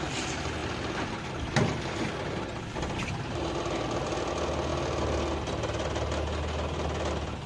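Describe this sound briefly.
John Deere tractor's diesel engine idling steadily, with scattered metal knocks and clanks from the rear hitch being worked by hand.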